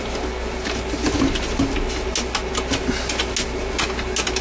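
Sharp metallic clicks and small clatters from an Admiral record changer's control linkage being worked by hand, a dozen or so irregular clicks from about a second in. The On/Off/Reject control is sticking and does not spring back.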